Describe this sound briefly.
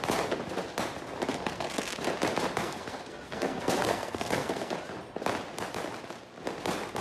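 Fireworks and firecrackers going off in a dense, unbroken barrage of many overlapping bangs and crackles.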